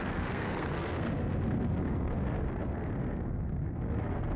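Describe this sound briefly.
Loud, steady rush of airflow buffeting the microphone of the camera mounted on a gliding RC sailplane.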